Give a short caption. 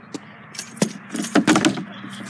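A stunt scooter's wheels and deck knocking and clattering on plywood ramps during a trick attempt.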